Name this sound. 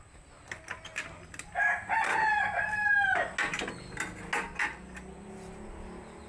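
rooster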